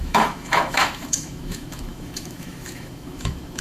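Hands picking chocolate chips out of a small plastic cup and setting them on brownies in paper liners: three sharp clicks and light rattles in the first second, then a few fainter ticks.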